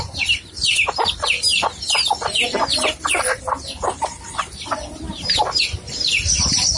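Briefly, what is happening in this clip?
Free-range chickens clucking, with many short, high peeping calls throughout, typical of chicks.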